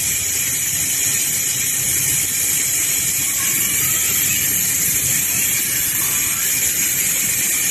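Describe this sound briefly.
Gas brazing torch flame hissing steadily while copper refrigerant pipes are brazed onto a refrigerator compressor.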